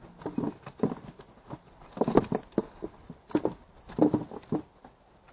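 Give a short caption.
Irregular hollow knocks and thuds of hands and gear against a small boat's hull and a styrofoam catch box, in three short clusters.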